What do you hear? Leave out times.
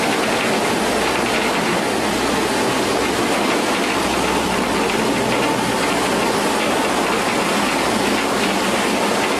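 Mine train running on rails through a rock tunnel, a steady rumble and rattle of wheels and cars that does not let up.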